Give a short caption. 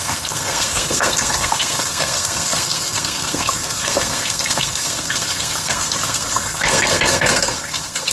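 Thick lamb sauce sizzling and bubbling in a pan while it is stirred with a wooden spoon.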